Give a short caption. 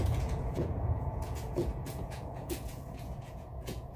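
A dog's claws click and tap on a tiled floor as it steps about, and its rope leash drags alongside.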